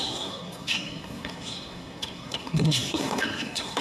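Tennis point on a hard court: the serve is struck at the start, then racket hits and ball bounces that quicken into a rapid exchange near the end. Short shoe squeaks come off the court surface.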